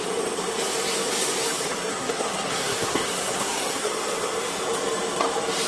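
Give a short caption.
Steady rushing roar of a commercial kitchen's wok stove and extractor hood, with a constant hum and scattered clinks of a steel ladle against metal containers.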